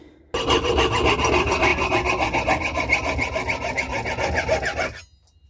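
A hand saw cutting rolled silver sheet with quick, even back-and-forth strokes. It starts under half a second in and stops suddenly about a second before the end.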